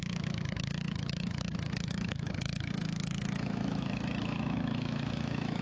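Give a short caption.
Vintage snowmobile engine running hard as the sled drifts around on snow.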